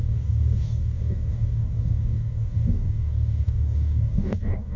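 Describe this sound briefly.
Steady low rumble from an old GoPro's microphone, running under everything.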